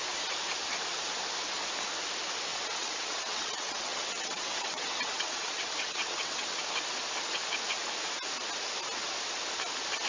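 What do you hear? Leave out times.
Steady rushing of a creek, over which a two-handed blade scrapes down a lye-swollen deer hide on a wooden beam again and again, slipping the hair off.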